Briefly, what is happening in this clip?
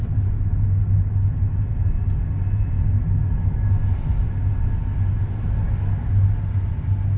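Car driving, heard from inside the cabin.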